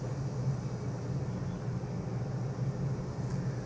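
Steady low hum with a faint even hiss: room background noise, with no distinct handling sounds standing out.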